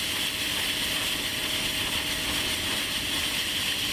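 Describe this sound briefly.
Excavator-mounted hydraulic circular saw blade cutting into rock, with the excavator's engine running.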